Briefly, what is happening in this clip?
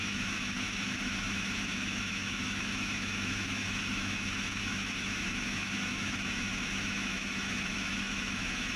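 A propeller aircraft's engine and propeller running at a steady, unchanging pitch, with wind rushing over a camera mounted on the airframe.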